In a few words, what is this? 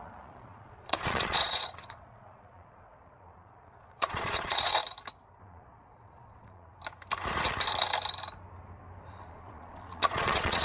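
engine pull-start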